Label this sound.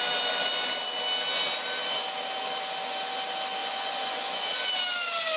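jet engine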